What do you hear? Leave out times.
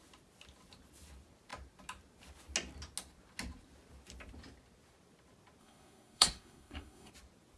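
Scattered clicks and clunks of a long-arm quilting frame being handled, with the frame's ratchet handwheel turned to move the quilt.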